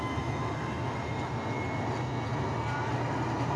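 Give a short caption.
Alstom Citadis Dualis tram-train pulling away, its traction motors whining in several tones that climb in pitch as it picks up speed, over a low running rumble.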